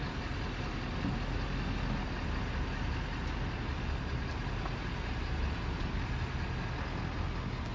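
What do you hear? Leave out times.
Ford F-450 Super Duty pickup's diesel engine running steadily at low speed as the truck reverses a heavy fifth-wheel trailer.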